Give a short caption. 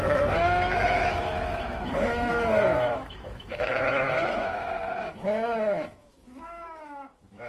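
Sheep bleating: a string of about seven wavering calls, one after another with short gaps.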